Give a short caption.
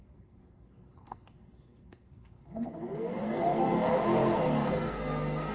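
A few faint clicks.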